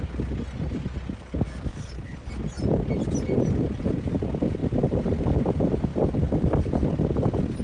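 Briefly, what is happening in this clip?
4x4 safari jeep driving over rough dry grassland.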